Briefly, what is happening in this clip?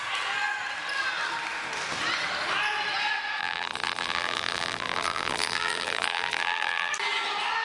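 A handball bouncing on a sports-hall floor during play, with players' voices calling out over it, in the echo of a large hall.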